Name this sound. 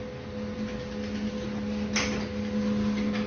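machine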